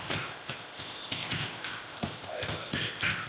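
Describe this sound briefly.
Footballs being kicked on a grass pitch, sharp thuds at irregular intervals, with players' voices calling in the background.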